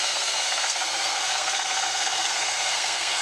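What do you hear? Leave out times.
Sawmill band saw running and cutting lengthwise through timber: a loud, steady sawing noise.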